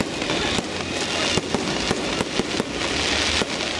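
Aerial fireworks going off overhead: a rapid, irregular string of sharp bangs, about a dozen in four seconds, over a steady hiss.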